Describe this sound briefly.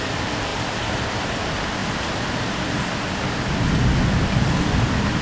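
Heavy rain falling steadily on a corrugated sheet roof in a strong wind.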